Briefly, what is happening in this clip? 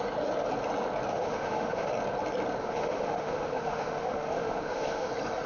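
A part turning in a drill press is held against a spinning abrasive disc.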